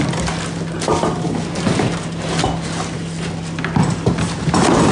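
Scattered knocks, bumps and scrapes of a large cardboard-boxed freezer being handled and shifted in a doorway, with a cluster of knocks near the end. A low steady hum runs underneath.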